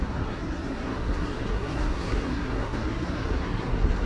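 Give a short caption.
Steady city traffic noise with a deep rumble.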